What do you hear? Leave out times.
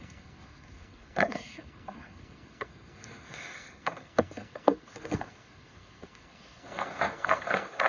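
Plastic dustpan scraping across a tarp and cycad seeds clattering as they are scooped into the dustpan and tipped into a plastic crate, in irregular short scrapes and knocks.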